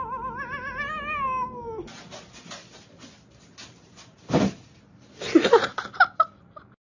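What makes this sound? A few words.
cat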